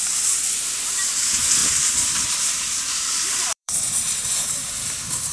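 Outdoor crowd ambience on a ski slope: scattered distant voices of skiers and children over a steady hiss. The sound cuts out for a moment about three and a half seconds in.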